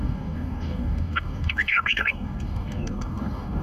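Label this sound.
bulbul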